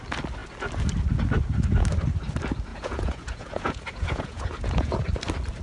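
Standard poodles panting as they trot along on leash, with a patter of footsteps and many small clicks through it. A low rumble runs underneath.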